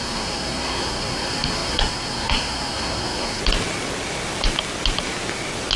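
Revolver being checked for its load: its cylinder clicks as it is turned chamber by chamber, about nine short, sharp clicks at uneven intervals, starting a little under one and a half seconds in. The chambers turn out to be empty.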